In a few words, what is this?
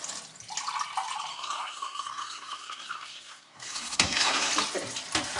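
water tap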